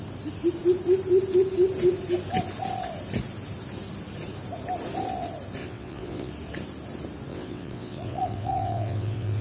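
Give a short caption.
Forest insects keep up a steady high-pitched drone.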